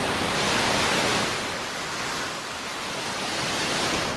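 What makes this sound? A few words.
surf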